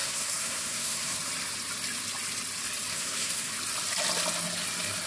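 A steady jet of water from a hose gushing and splashing into a plastic drinking-water cooler as it fills.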